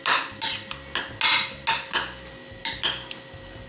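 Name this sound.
spoon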